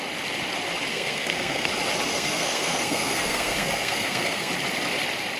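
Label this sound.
river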